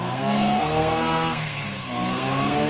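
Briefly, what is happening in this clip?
Petrol string trimmer (brush cutter) with a small two-stroke engine, revving up and falling back again and again as the throttle is squeezed and released while cutting grass.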